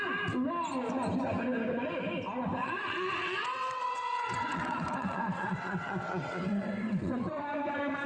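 People's voices throughout: the match commentator talking, mixed with spectators and players calling out, with no clear words.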